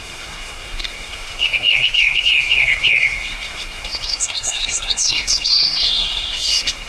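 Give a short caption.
Small songbirds calling and singing: many short high chirps throughout, with a few quick trills that drop in pitch.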